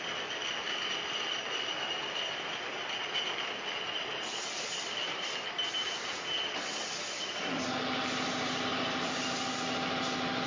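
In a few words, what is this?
labelling machine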